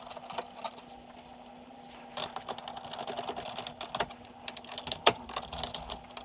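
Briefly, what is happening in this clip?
Scattered clicks, taps and light rattles of an Amstrad CPC464's plastic case and sheet-metal keyboard plate being handled and fitted back together during reassembly.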